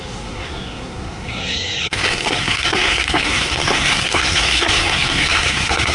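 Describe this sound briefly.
Diced onion sizzling in a frying pan on a portable gas-canister stove.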